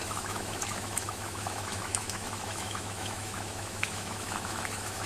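Fish curry gravy bubbling at a simmer in a steel pan, a dense scatter of small pops and blips over a steady low hum.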